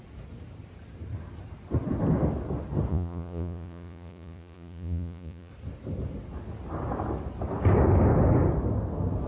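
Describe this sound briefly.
Thunder.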